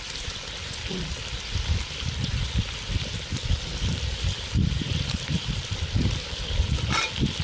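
Bacon sizzling steadily in a 10½-inch Lodge cast iron skillet over a wood-fired rocket stove. Irregular low rumbling comes in from about one and a half seconds in, and there is one short sharp noise near the end.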